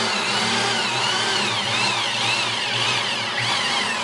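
Corded electric drill running as it bores an angled hole, at about 45 degrees, into an MDF shelf. Its motor whine rises and falls over and over.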